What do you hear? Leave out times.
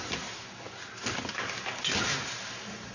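A door knocking and banging.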